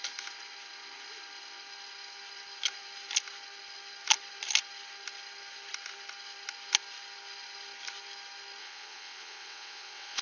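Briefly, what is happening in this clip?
Irregular sharp clicks and taps of a small screwdriver and small metal lighter parts being handled on a work surface, over a faint steady hum.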